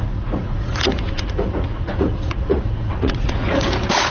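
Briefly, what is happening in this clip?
Kitchen work noises: light clicks and knocks over a steady low hum.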